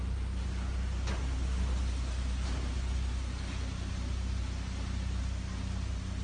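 Heavy machinery running with a steady low hum, with a couple of faint sharp knocks about one and two and a half seconds in.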